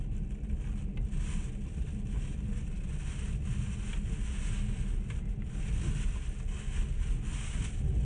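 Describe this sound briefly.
Moving train running.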